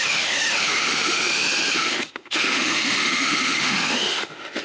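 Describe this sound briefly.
DeWalt 20V cordless drill spinning a K-Drill ice auger through lake ice: a loud, steady motor whine whose pitch sags as the auger bites.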